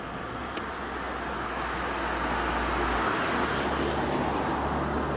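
VW Golf MkIII VR6's narrow-angle V6 idling steadily, with a low hum under a broad hiss that grows louder about halfway through.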